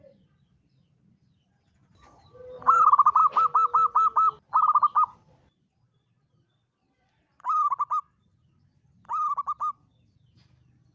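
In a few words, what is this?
zebra dove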